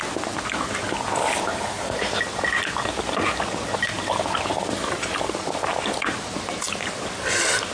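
Eating sounds from seblak noodles: chewing and mouth clicks, with two short slurps about one and a half seconds in and near the end, and spoons and forks clicking against the bowls.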